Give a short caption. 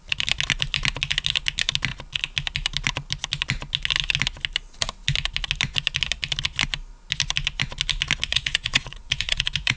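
Fast, continuous typing on a custom mechanical keyboard with an aluminium plate in a top-mount case, fitted with lubed frankenswitches (Cherry housing tops, NK Cream stems, Gateron Oil King bottoms): a steady stream of key clacks and bottom-outs.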